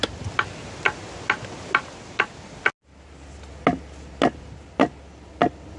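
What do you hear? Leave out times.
Wooden board pounding a forked wooden stake into the ground.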